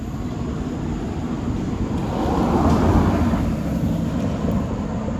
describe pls
Soundscapes > Urban
Recorded outside on September 1st at Hyperion Coffee, Ypsilanti, MI. Recorded on iPhone 13 mini. A quiet Labor Day, the clinking of a glass or plate here and there.
coffee, holiday, quiet